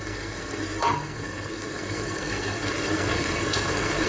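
Green cilantro sofrito starting to boil in a stainless-steel pot, a steady bubbling sizzle, with one sharp knock about a second in.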